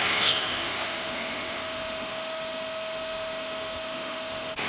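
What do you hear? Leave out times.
Plunge-cut track saw running with its dust extractor, cutting a board along the guide rail: a steady motor tone under a rushing sound.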